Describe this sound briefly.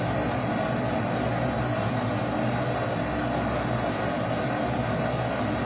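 Kerosene pressure stove (primus) burning at full pressure, giving a steady, unbroken rushing noise from its burner.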